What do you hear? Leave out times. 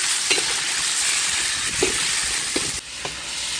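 Lamb meatballs sizzling as they fry in oil in a steel pan over a wood fire, with a metal ladle clicking and scraping against the pan as they are stirred and scooped out.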